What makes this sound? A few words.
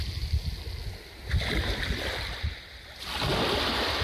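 ocean waves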